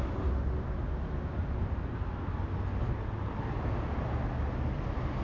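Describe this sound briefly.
City street traffic: cars driving past on the road beside the sidewalk, a steady engine and tyre rumble.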